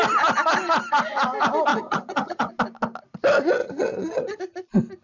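Laughter after a punchline: a run of rapid ha-ha pulses, a louder burst about three seconds in, then scattered chuckles trailing off.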